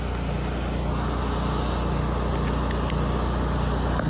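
Pressure washer rig's engine running steadily, with a couple of light ticks about three seconds in and a short knock near the end.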